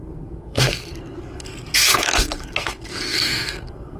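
Red Ryder lever-action BB gun firing once with a sharp snap about a second in. About a second later comes a short rasp and a click, the sound of the lever being worked to cock it for the next shot, followed by a short hiss.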